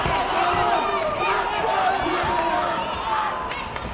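Crowd of spectators shouting and cheering, many voices at once, with a few sharp knocks among them.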